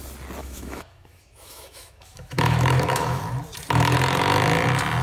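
Spring door stopper swatted by a dog's paw, twanging with a loud buzzing vibration three times, each twang starting suddenly and ringing on for a second or more. A low rumble before it cuts off about half a second in.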